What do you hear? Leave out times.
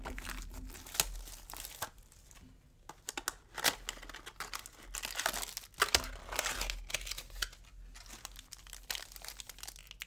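Foil trading-card pack wrappers being torn open and crinkled by hand.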